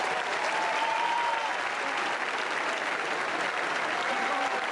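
Large arena audience applauding steadily, with a few voices calling out over the clapping.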